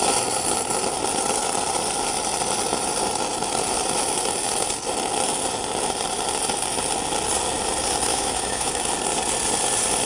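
Gasless flux-cored MIG welding arc from a TOPGUN MIG-315VS welder, crackling steadily without a break as it lays a bead on 30 mm steel plate, set to about 150 A and 19.5 V.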